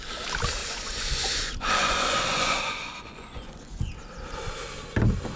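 A man breathing hard and gasping in excitement while a largemouth bass is lifted out of the water by its lip, with water splashing and a thump about four and a half seconds in.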